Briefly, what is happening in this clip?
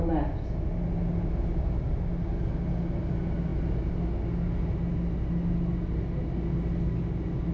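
Interior of a Toronto Rocket subway car running through the tunnel: a continuous rumble of wheels on rail with a steady low hum.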